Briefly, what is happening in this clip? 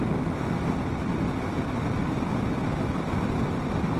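Sport motorcycle cruising at steady freeway speed, heard from a helmet-mounted camera: engine, road and wind noise in one even, unchanging drone.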